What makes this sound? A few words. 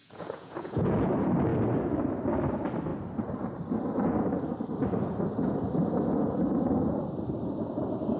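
thunder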